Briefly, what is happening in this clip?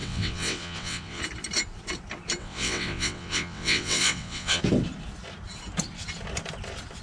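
Hand socket ratchet clicking in runs as short half-inch bolts are backed out of a throttle cable bracket, with a few louder metal knocks.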